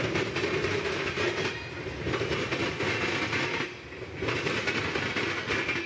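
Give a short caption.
Freight train's covered hoppers, boxcars and tank cars rolling past close by, steel wheels clacking over the rail joints in a continuous run.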